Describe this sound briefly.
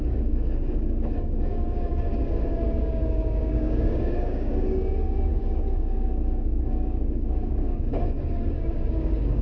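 Turbocharged five-cylinder engine of an Audi Sport Quattro S1 rally car heard from inside the cabin. It runs at moderate revs.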